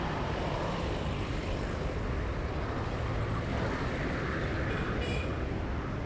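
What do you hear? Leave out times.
Steady rush of wind and road noise on a bicycle-mounted action camera riding through city traffic, with cars passing alongside.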